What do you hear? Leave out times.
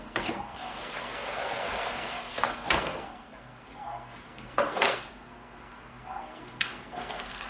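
Cardboard box and packing wrap rustling and scraping as a wrapped wall clock is slid out of it, with several sharp knocks and bumps of cardboard.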